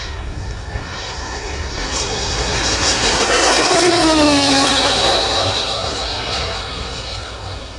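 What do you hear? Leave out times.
Schübeler DS-77 HST electric ducted fan of an RC F/A-18 model jet making a fast pass.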